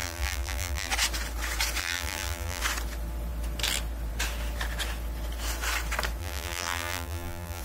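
Paper pages of a hardback book rustling as it is leafed through and closed, then scuffs of the book and card as it is slid into its cardboard presentation box, the sharpest brushes about three and a half and six and a half seconds in. A steady low hum lies underneath.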